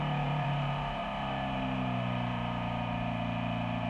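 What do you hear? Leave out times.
Honda Civic Type R's K20 four-cylinder engine held at high revs, about 3,000 rpm, sounding really terrible.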